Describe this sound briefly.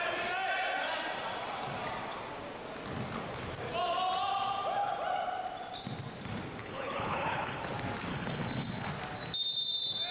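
Indoor basketball game on a wooden court: players' voices calling and shouting, echoing in a large hall, with a ball bouncing and scattered knocks.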